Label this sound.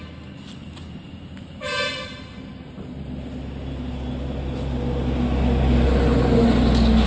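vehicle horn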